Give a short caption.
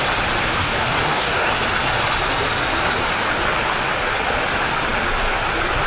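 Small, low waterfall: water rushing and splashing steadily over a rocky ledge into a stream, with slight swells in the rush now and then.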